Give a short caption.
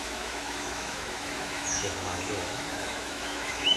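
Red-whiskered bulbul calls.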